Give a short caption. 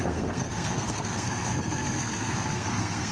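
Thai-built tracked rice combine harvester running in a wet paddy while harvesting.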